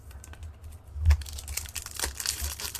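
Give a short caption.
Foil trading-card pack being torn open and crinkled by hand.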